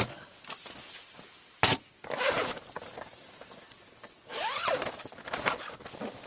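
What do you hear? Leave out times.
Camping gear being set up by hand: irregular clicks, knocks, scrapes and rustles, among them the wooden slats of a roll-up camp table being unfolded and set down.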